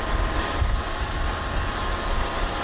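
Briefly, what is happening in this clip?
Tracked rice combine harvester running steadily as it drives through the field, a continuous mechanical drone with a faint steady whine in it.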